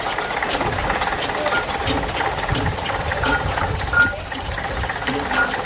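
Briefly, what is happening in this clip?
Fowell steam traction engine running along the road.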